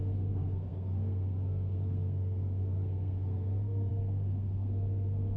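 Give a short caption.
John Deere excavator's diesel engine running steadily under load, heard from the cab, with hydraulic tones that shift as the boom and bucket work. A few short knocks from the bucket handling mud and sticks stand out over the engine.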